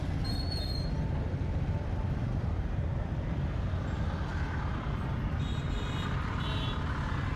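Busy street ambience dominated by a steady low rumble of traffic, with a few brief high-pitched tones about half a second in and twice more toward the end.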